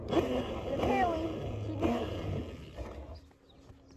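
Unclear voices over a loud rushing, rumbling noise, which drops away about three seconds in.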